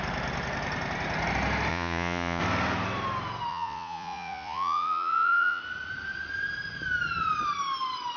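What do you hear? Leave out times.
Motorcycle starting.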